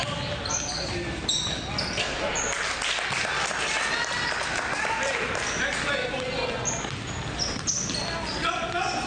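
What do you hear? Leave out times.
Basketball game on a gym's hardwood floor: the ball bouncing repeatedly as players dribble and run, with players and onlookers calling out throughout, in a large hall.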